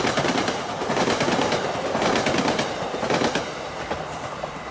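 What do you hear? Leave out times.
Commuter train's multi-chime air horn sounding four blasts as it approaches, the last one sliding down in pitch as the train passes.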